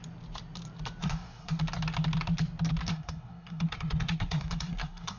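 Typing on a computer keyboard: quick, uneven keystrokes, a few scattered clicks at first, then faster runs from about one and a half seconds in.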